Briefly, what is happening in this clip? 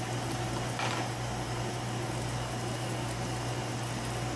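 Salted water at a rolling boil in a stainless steel saucepan on a gas burner, bubbling steadily over a steady low hum.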